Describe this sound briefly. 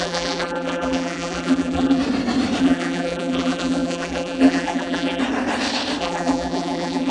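Snowdon Mountain Railway steam rack locomotive, No. 2 'Enid', working steadily as it pushes its single carriage along the rack line, with a continuous run of exhaust and running-gear noise that grows a little louder as it comes closer.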